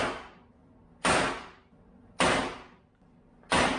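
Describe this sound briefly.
Sledgehammer striking a wooden block held against a 2006 Subaru Impreza's front-end sheet metal.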